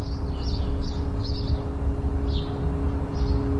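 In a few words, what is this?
bird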